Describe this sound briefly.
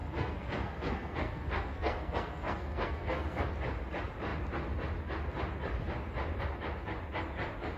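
Caledonian Railway 812 class 0-6-0 steam locomotive No. 828 pulling away, its exhaust beating in a quick, even rhythm.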